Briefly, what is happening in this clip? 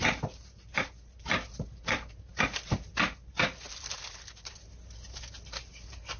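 Chef's knife chopping carrot and white radish on a wooden cutting board.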